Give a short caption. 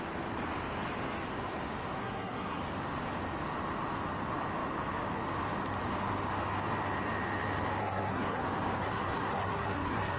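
Steady road traffic noise.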